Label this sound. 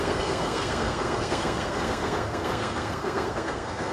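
noise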